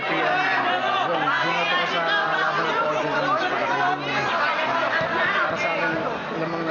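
Speech only: a man talking, with the chatter of other voices around him.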